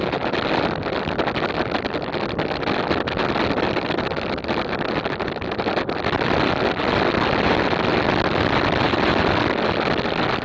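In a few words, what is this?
wind noise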